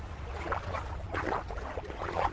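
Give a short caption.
Small waves lapping and splashing against shoreline rocks in quick, irregular slaps, over a steady low rumble.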